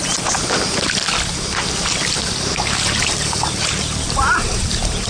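Feet wading through shallow lake water: irregular small splashes and sloshing.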